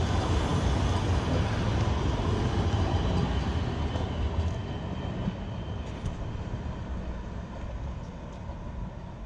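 A two-car light rail train passing close on street-running track, a low rumble that slowly fades as the train moves away.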